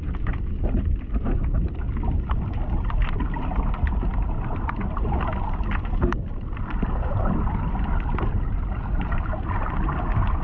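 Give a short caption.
Ocean water sloshing and churning, muffled, with a steady low rumble and many small scattered clicks.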